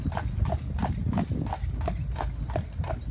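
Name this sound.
horse hooves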